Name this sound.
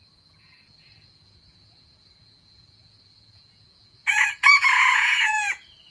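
rooster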